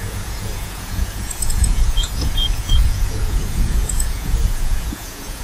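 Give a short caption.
A few faint computer mouse clicks.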